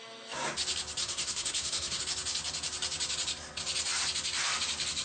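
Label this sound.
sandpaper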